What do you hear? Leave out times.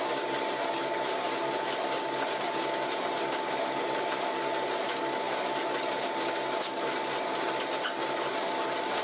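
Homemade sawdust pellet mill running steadily under load: a constant mechanical hum with a steady tone, over a fast, unbroken patter of small clicks as pressed pellets drop from the chute into a metal wheelbarrow.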